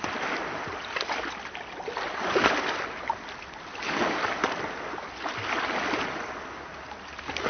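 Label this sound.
ocean waves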